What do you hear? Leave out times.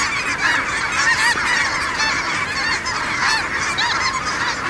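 A large flock of snow geese calling overhead.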